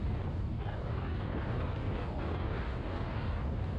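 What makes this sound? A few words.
wind noise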